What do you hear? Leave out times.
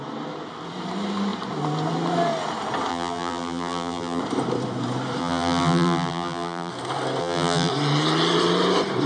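Engines of off-road rally side-by-side buggies revving hard under load on a dirt climb.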